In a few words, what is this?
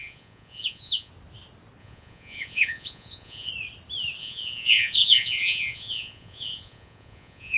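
songbird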